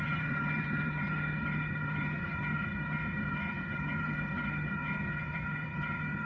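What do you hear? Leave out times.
Level-crossing warning bells ringing steadily over the low rumble of an approaching DXC-class diesel-electric locomotive.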